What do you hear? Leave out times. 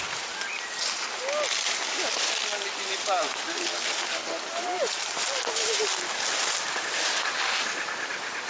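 Leaves and undergrowth rustling and swishing in irregular bursts as someone pushes through dense vegetation, with faint voices in the distance.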